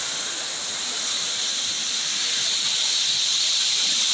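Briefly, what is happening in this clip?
Sea waves breaking and foaming onto a pebble beach: a steady rush and hiss of surf that swells and eases as each wave comes in and washes back over the stones.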